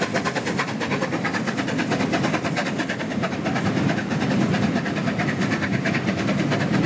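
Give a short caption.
Steam-hauled train running past close by.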